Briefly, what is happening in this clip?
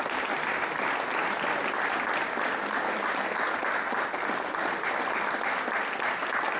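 Audience applauding.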